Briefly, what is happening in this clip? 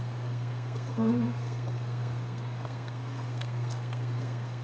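Chewing of crisp green mango.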